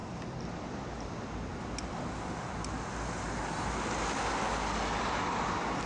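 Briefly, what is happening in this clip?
Road traffic passing: about five vehicles in turn swell up and fade away over a steady low rumble.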